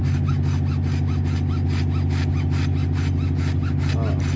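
Marine diesel engine on a tugboat running steadily, with a low hum and an even pulsing beat several times a second.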